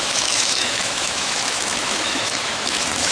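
Water poured from a pot onto a burnt-out campfire, splashing and pattering on the charred wood and ash as the fire is doused.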